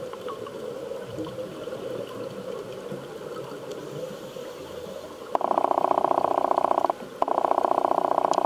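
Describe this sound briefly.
Scuba diver's regulator breathing underwater.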